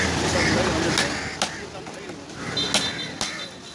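Heavy fish-cutting cleaver striking through cobia pieces onto a wooden chopping block: sharp single chops, two about a second in and two more near the end, over a murmur of voices.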